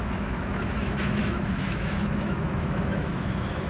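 Steady low outdoor background rumble, with a few faint brief rustles about a second in.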